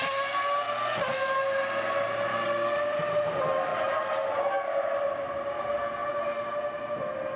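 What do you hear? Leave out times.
A high-revving racing car engine.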